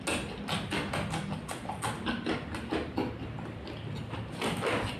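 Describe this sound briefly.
Close-miked chewing and wet mouth sounds of a person eating fried rice and raw chillies by hand, a string of irregular soft smacks and clicks.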